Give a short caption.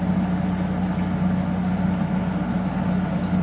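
Small window air conditioner running in a pickup-bed camper shell: a steady hum with fan rush.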